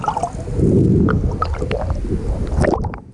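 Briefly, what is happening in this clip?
Muffled underwater gurgling and sloshing against an action camera's waterproof housing, coming in uneven surges.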